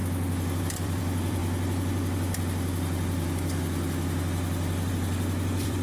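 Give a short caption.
C3 Corvette V8 being started.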